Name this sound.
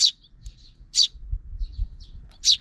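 sparrow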